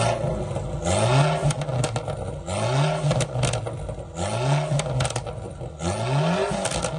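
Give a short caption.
Stage 3 tuned Abarth 595 turbocharged 1.4-litre four-cylinder being revved through its exhaust in short throttle blips, each a quick rise and fall in pitch.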